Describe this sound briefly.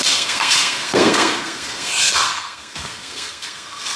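Three sharp slaps from sumo wrestlers at practice.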